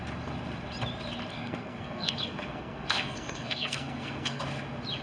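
A small bird chirping, with short, quickly falling chirps repeated every second or so over faint outdoor background noise. A couple of brief knocks come about three seconds in.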